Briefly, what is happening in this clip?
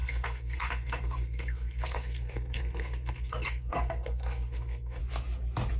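Hands handling a rechargeable flashlight, its battery and plastic packaging over a cardboard box: a run of small clicks, knocks and rustles.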